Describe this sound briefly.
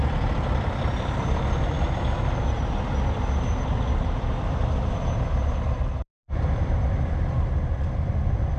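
Semi-truck diesel engines running as big rigs drive out of a truck show, a steady low rumble.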